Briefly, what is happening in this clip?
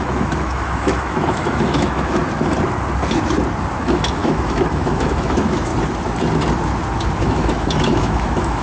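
Pony cart rolling over a loose arena surface behind a pair of miniature ponies: a steady low rumble of the wheels with many light irregular clicks and jingles from the harness and hooves.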